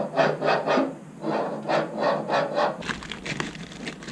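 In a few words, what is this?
plastic bag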